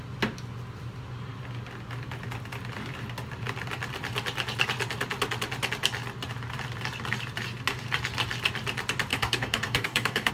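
Hand stirring of cold process soap batter in a plastic bucket: a metal utensil knocks and scrapes against the bucket's sides in rapid, even clicks, which start about three seconds in, while colloidal oats are being mixed in. A steady low hum runs underneath.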